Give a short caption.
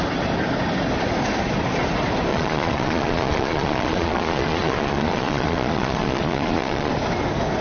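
Amusement-park train running steadily along its track, with a continuous, even rumble.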